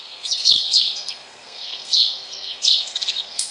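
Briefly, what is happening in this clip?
Songbirds chirping and singing.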